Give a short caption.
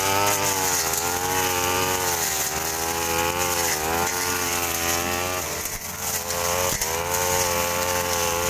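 Backpack brush cutter engine running.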